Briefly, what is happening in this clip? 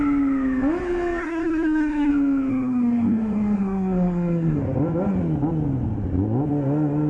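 Yamaha XJ6 inline-four motorcycle engine heard from the rider's seat.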